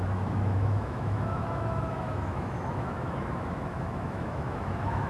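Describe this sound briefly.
Outdoor ambience: a steady low rumble of distant traffic, with a few faint brief calls above it.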